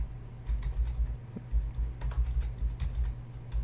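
Computer keyboard being typed on: an irregular run of separate keystrokes as numbers are entered, over a steady low hum.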